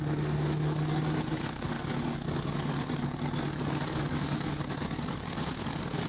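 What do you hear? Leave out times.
Scania 142's V8 diesel engine running steadily, heard from inside the cab as the truck drives along, with road and wind noise.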